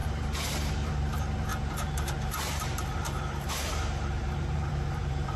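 Toyota forklift engine idling steadily, with a few short noisy bursts over it about a half, two and a half and three and a half seconds in.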